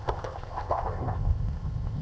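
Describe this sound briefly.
Scattered short splashes and knocks as a small hooked carp is brought in through the water, over a steady low rumble.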